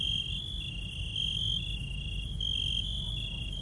Patmos, Vagia, Griechenland - Nachtstimmung
Grillen
Juni 2002